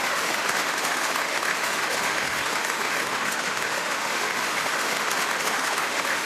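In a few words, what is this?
audience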